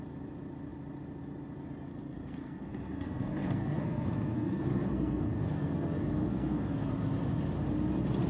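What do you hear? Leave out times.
Mercedes-Benz Citaro G C2 articulated city bus's diesel engine idling steadily with a faint steady whine.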